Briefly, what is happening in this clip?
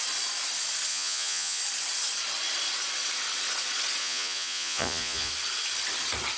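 Steady rushing of water running from a tap into a sink.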